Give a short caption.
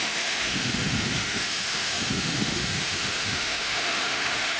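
Metropolitan Railway E Class No. 1 steam tank locomotive hissing steam steadily and loudly as it moves off.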